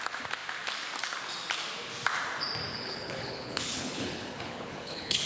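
Volleyball bouncing on a hardwood gym floor, a few sharp thuds that echo in the large hall, with short high-pitched sneaker squeaks and low voices underneath.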